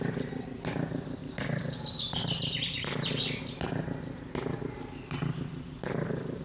Taujėnai, Lithuania, echo steps
I have found some strange spot with short echo in Taujenai manor...